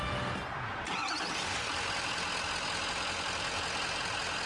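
Duramax 6.6L turbo diesel V8 starting about a second in, with a brief rising whine, then settling into a steady idle.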